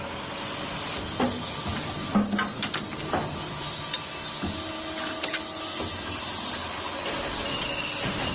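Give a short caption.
Double-end chamfering machine running.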